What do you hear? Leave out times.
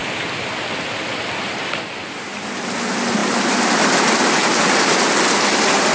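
Heavy rain pouring down steadily.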